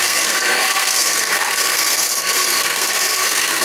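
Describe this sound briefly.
Electric hand mixer running steadily with a whine, its beaters whisking egg whites in a stainless steel bowl as they are whipped toward firm peaks.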